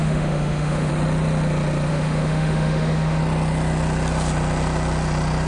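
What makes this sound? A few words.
generator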